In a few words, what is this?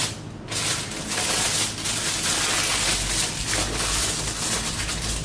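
aluminium foil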